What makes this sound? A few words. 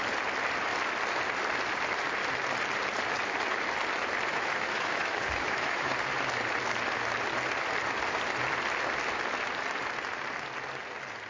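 applause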